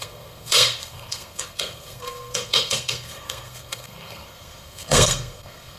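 Dough ball being handled and turned in a glass mixing bowl, with a knock and a run of light taps against the glass. Near the end come two louder knocks as a round wooden board is set down over the bowl.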